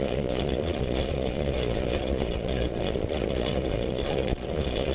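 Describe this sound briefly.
Steam locomotive 33-037, a class 33 2-10-0, running along the line, heard from its side: a steady, loud rush of running noise and wind over the microphone, with a rattle.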